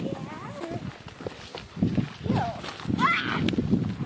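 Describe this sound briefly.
Footsteps scuffing and sliding on dry dirt and loose gravel as a child scrambles down an embankment, in a series of short, uneven bursts.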